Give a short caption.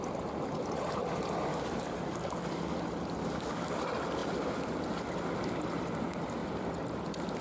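Steady wash of seawater at a rocky shore, with light trickling and faint ticks, swelling gently a couple of times.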